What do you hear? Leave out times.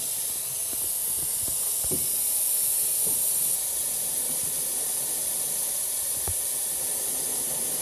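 Workshop vacuum cleaner running with a steady hiss, sucking up the dark oily residue drained from the exhaust expansion chamber of a two-stroke boat engine, with a few faint knocks.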